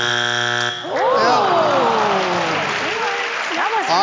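Family Feud strike buzzer sounding once, a harsh low buzz just under a second long, marking a wrong answer. Then the studio audience groans, many voices sliding down together.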